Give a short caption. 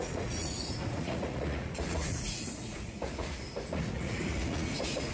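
JR Freight Koki container wagons rolling past at speed, their wheelsets clattering over the rail joints in repeated groups of knocks over a steady rumble.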